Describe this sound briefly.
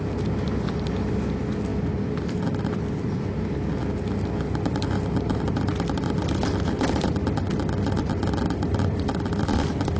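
Inside a 2001 MCI D4000 coach under way: the Detroit Diesel Series 60 diesel and Allison transmission running with a steady whine over a low engine rumble, with scattered rattles and knocks from the body.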